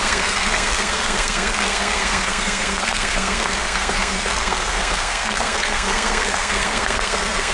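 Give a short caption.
Steady rain: an even hiss of falling rain with scattered ticks of single drops.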